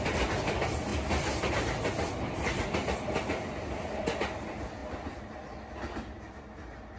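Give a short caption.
Sotetsu electric commuter train pulling out and accelerating, its motors giving a rising whine and its wheels clicking over the rail joints.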